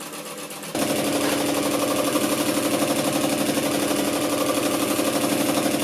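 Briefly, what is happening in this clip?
Industrial embroidery sewing machine running steadily at speed as the fabric is guided by hand under the needle, its loudness and tone changing abruptly a few times.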